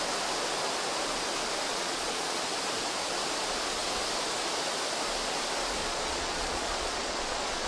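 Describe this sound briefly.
Steady outdoor ambience.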